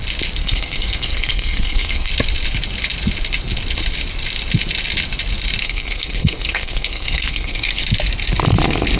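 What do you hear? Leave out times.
Underwater sound from a spearfisher's camera.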